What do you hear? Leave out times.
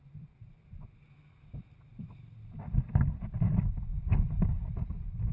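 Kayak hull being hauled out of the water and moved over the ground.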